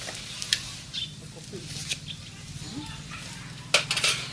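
Spoons clinking against plates and bowls during a meal, with a sharp clink about four seconds in, over a steady low hum.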